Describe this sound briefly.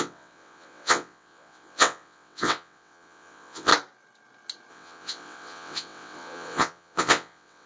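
Hydrogen-oxygen gas bubbling from a homemade electrolysis cell into a glass of water, its foam lit again and again.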